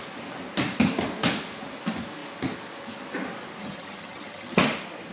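Scattered thuds and slaps of aikido practitioners' bodies and hands hitting the mats as they take falls. There are about eight impacts of varying loudness at irregular intervals, with the loudest two near the end.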